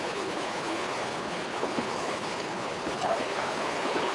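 Steady rushing of running water, as from a forest stream or small waterfall, an even hiss that stays level throughout.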